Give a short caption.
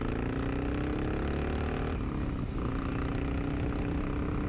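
Harley-Davidson Sportster XL1200's V-twin engine accelerating away from a stop, its pitch rising.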